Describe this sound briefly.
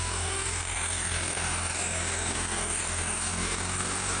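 New Holland tractor's diesel engine running steadily under a heavy load as it hauls two trailers of sugarcane past, a continuous low drone.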